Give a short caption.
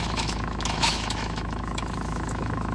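Steady hum of a car's engine idling, heard inside the cabin.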